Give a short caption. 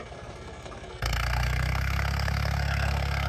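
Tractor diesel engine idling with a steady beat.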